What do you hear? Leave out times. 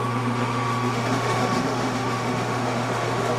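Ryobi benchtop drill press running steadily as its bit drills into a metal rod held in a vise.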